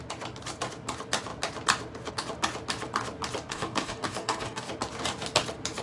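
A deck of round tarot cards being shuffled by hand: rapid, uneven clicking and flicking of the cards, several clicks a second, easing off near the end.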